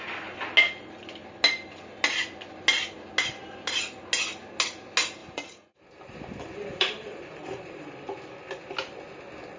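Steel ladle knocking and scraping against the inside of a steel kadai as curry is emptied out of it: a run of sharp ringing clinks, about two a second. The sound cuts out briefly about five and a half seconds in, and a few softer clinks follow.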